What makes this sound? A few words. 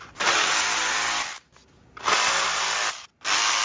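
power saw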